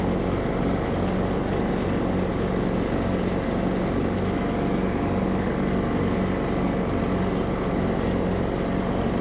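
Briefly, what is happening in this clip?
Troy-Bilt riding lawn mower engine running steadily at an even speed as the mower drives across the lawn.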